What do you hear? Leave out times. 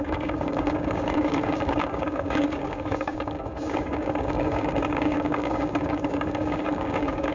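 Steady mechanical hum with one constant low tone over a rolling rumble, from a motorised machine moving along a tiled floor; it runs without a break.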